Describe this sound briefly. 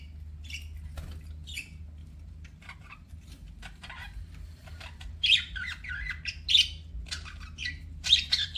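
Budgerigars chirping and chattering in a rapid, irregular run of short high calls.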